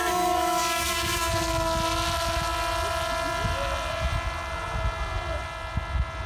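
Parrot Disco flying wing's electric pusher motor and propeller running at a steady high whine just after its hand launch, slowly fading as it climbs away. Wind rumbles on the microphone underneath.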